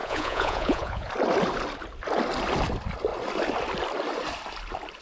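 Water splashing and sloshing in uneven surges as a big carp is brought in at the water's edge.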